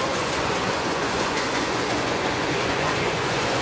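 Freight train of tank cars rolling past, a steady rumble of steel wheels on the rails.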